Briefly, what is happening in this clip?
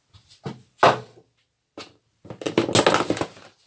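Kitchen handling sounds: scattered knocks, clinks and short scrapes of a wooden spoon working cooked rice in a metal pot and of a plastic tub being handled.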